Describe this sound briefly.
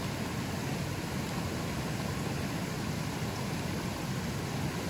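A river flowing a bit strongly: a steady, unbroken rush of water with a deep undertone.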